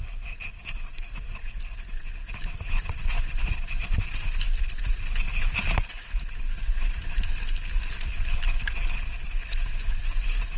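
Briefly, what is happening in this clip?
Mountain bike descending a rough, rocky trail: tyres crunching over loose stone and the bike rattling, with frequent sharp knocks as it hits rocks. Wind rumbles steadily on the microphone.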